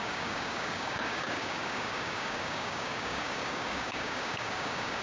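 Steady, even hiss with four light clicks and knocks, two about a second in and two about four seconds in, as a small camping lantern is handled and set down.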